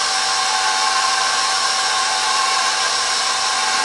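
Electric stand mixer running steadily while it mixes cookie batter in its steel bowl. The motor gives an even whine with several constant tones over a hiss.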